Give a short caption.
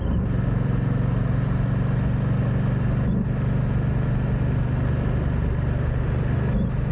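BMW F900XR motorcycle's parallel-twin engine running at low speed, its note rising and falling with the throttle.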